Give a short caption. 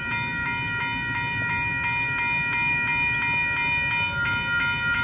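Railroad grade-crossing warning bells ringing steadily in a rapid, even beat, with the signals active for an approaching train.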